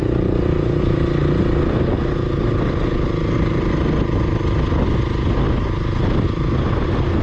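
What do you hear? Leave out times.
Motorcycle engine running steadily under way, heard from the bike itself.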